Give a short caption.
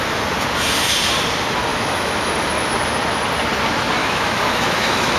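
Steady street traffic noise on a wet avenue: an even hiss of tyres and engines.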